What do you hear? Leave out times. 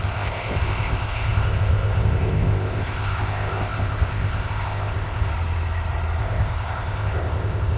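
Long-tail boat's engine running loud and steady, with a deep low drone, as the boat cruises and its wake churns the water.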